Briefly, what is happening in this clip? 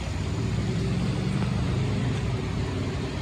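Steady hiss of light rain falling on a pond.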